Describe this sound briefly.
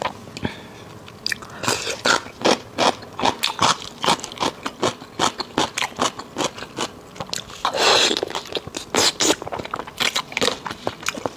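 Close-miked eating of braised pig's trotters.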